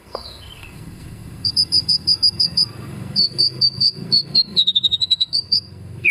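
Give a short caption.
White-rumped shama singing in full voice.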